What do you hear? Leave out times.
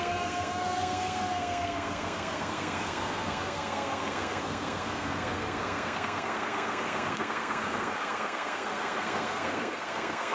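Diesel engines of large multi-deck river passenger launches running under way, a steady drone mixed with the rush of churning water and wake.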